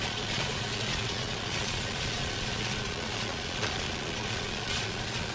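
Diced potatoes sizzling as they fry in steak drippings in a skillet, stirred with a silicone spatula that gives a few light scrapes. A steady low hum runs underneath.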